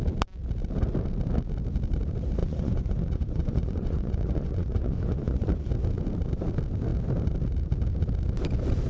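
Wind rumbling steadily across the microphone aboard a sailing yacht under sail, a loud low-pitched roar with no engine note standing out. A sharp click and a brief dropout about half a second in.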